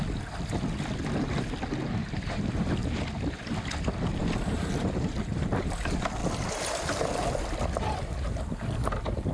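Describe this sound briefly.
Wind buffeting the microphone aboard a Sunfish sailing dinghy under way, a gusty low rumble, with water splashing and rushing along the hull.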